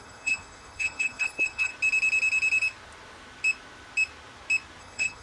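Mustool U0 multimeter's non-contact voltage detector beeping as it is held near a live power cord, sensing the voltage in the wire. Short high beeps, singly at first, then quickening into rapid beeping about two seconds in, then slower single beeps about every half second.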